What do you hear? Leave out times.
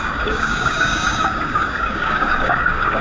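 Underwater sound heard through a waterproof camera housing: a steady muffled hiss.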